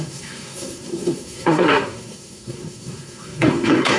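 A folded pad rubbing oil into a wooden cutting board, in a couple of louder wiping strokes, with a sharp click near the end.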